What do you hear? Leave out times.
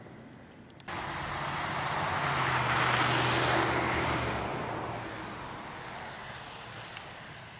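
Cars driving past on a snow-covered street, their tyres hissing on the snow: one swells to a pass and fades.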